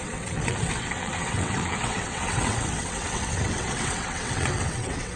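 Pan of chicken soup heating on a portable gas stove: the burner's steady flame noise with the broth bubbling toward the boil.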